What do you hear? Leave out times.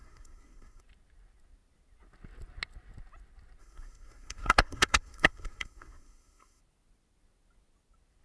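A camera harness on a running dog knocking and rattling in sharp clusters, with rustling from long grass.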